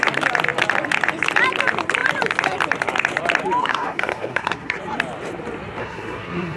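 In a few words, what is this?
clapping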